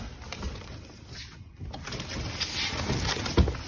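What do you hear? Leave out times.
Cardboard boxes being shifted and a large box dragged up out of a pallet: scraping and rustling cardboard with several sharp knocks.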